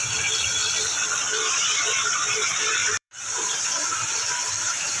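Spicy gravy with koi fish simmering in a kadai: a steady crackly bubbling that drops out for a moment a little past halfway.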